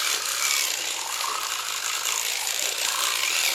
Sound effects > Objects / House appliances
MOTRElec-Samsung Galaxy Smartphone Brushing with Electric Toothbrush Nicholas Judy TDC
An electric toothbrush brushing someone's teeth.
Phone-recording, foley, teeth, toothbrush, electric, brush